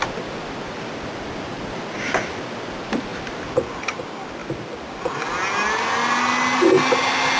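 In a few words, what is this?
hammer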